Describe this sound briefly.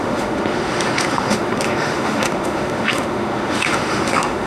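A person chewing a handmade chocolate chip cookie: irregular soft crunches and clicks of the mouth, a few at a time, over a quiet room.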